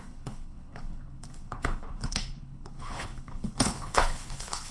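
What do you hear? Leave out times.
Trading cards in plastic sleeves and rigid toploaders, and a cardboard card box, being handled and sorted: scattered clicks, taps and crinkling of plastic and card throughout, over a steady low hum.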